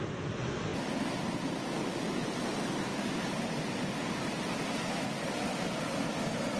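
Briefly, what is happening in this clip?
Steady rush of large surf breaking on the shore.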